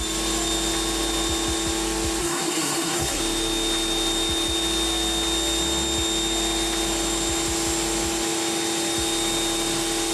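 Electric pressure washer running and spraying: a steady motor-and-pump whine under the even hiss of the water jet.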